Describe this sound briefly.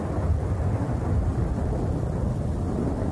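Rocket engine rumbling during ascent: a steady low, noisy rumble whose higher part slowly fades as the rocket climbs away.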